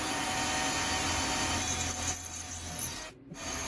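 Cordless drill boring a number 3 (about 7/32-inch) pilot hole into an 80cc two-stroke bicycle engine's case, ready for a 1/4-20 tap. The drill runs steadily, stops for a moment about three and a half seconds in, then starts again.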